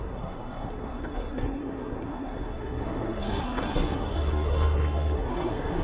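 Scooter riding noise: steady wind and road rumble, with a hum that slowly rises in pitch. A brief high-pitched tone sounds around the middle.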